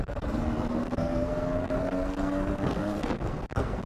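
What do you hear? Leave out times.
Beta 250 RR two-stroke enduro motorcycle engine under way.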